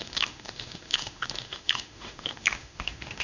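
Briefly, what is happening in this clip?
Close-up eating sounds of mango slices being bitten and chewed: wet, crisp crunching with many quick clicks.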